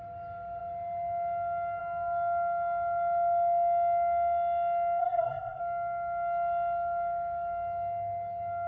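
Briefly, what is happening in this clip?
Federal Signal STH-10 outdoor warning siren sounding for a test.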